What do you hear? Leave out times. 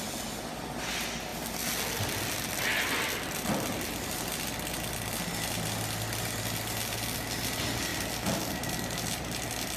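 Steady machinery noise in a steel-fabrication workshop, with occasional short knocks, as a robotic welding arm moves between welds on carbon-steel parts.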